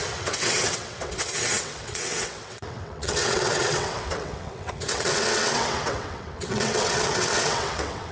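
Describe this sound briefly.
Wire-feed (MIG) welder stitch-welding steel exhaust tubing.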